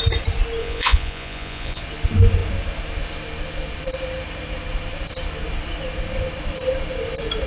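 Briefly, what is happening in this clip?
Computer mouse buttons clicking at an irregular pace, with a few dull low thumps among the clicks.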